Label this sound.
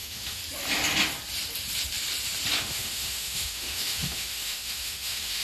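straw rustling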